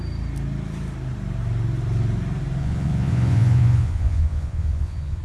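Engine of a motor vehicle passing by, its low hum growing louder to a peak about three and a half seconds in and then fading.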